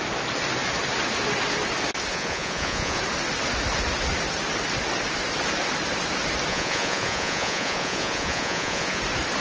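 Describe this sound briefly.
Steady rain falling on flat concrete rooftops, an even hiss with scattered sharper drops.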